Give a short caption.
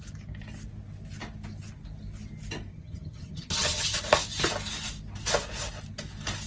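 Hands mixing sticky glutinous rice flour dough in a plastic bowl.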